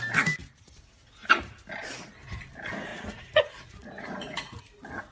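French bulldog giving a few short, sharp barks with quieter grumbling in between.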